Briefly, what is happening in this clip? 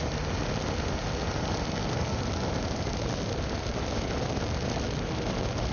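Honda CBR1100XX Super Blackbird's inline-four engine running steadily at around 4,000 rpm in fourth gear as the bike slows from about 100 to 80 km/h. The engine is heard from the handlebars with a constant rush of wind and road noise.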